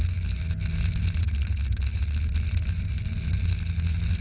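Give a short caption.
A scooter engine running while riding along a street. Its pitch climbs slowly as it pulls away and falls back when it eases off, several times, over a loud low rumble of wind on the microphone.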